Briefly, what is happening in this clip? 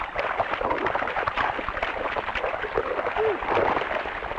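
Field sound of a flooded rice paddy being ploughed with water buffalo. Mud and water splash and slosh continually, and voices call out a few short rising-and-falling calls now and then.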